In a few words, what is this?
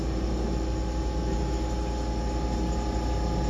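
hum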